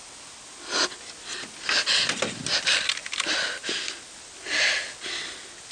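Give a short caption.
A woman's sharp, audible breaths, several separate puffs.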